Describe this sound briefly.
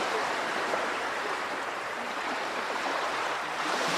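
Small sea waves washing onto the shore.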